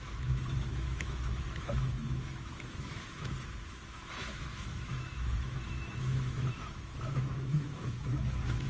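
Wind rumbling on the microphone over choppy harbour water lapping around a small boat.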